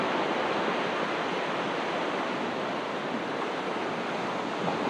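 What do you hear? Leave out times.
Calm ocean waves breaking on the shore.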